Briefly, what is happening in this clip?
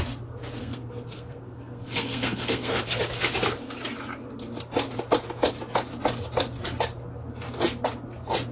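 Fine-mist spray bottle of mica powder in rubbing alcohol being pumped over wet acrylic paint.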